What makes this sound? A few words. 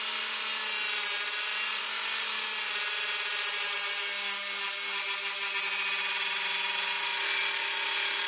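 drop saw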